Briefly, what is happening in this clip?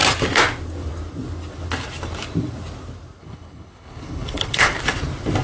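Paper, card and ribbon being handled: a few brief rustles and taps as a ribbon is pressed down onto card with tape.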